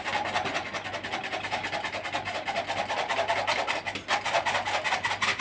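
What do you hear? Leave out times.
Handheld metal flour sifter being worked over a bowl, its mesh scraper rasping in a fast, even rhythm as flour is sifted into the dough mixture.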